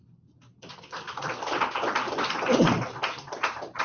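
Audience applauding, starting about a second in after a moment of near silence.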